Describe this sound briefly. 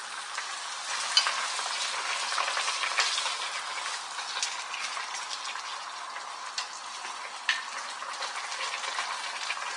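Chicken thigh pieces and sliced onion sizzling and simmering in a frying pan, with a few light knocks.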